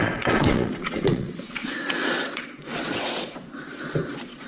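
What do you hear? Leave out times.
Hands working on truck parts.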